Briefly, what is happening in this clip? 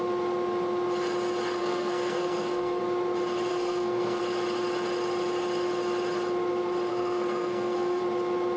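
Wood lathe running with a steady, unchanging whine as a chisel cuts the spinning wooden handle.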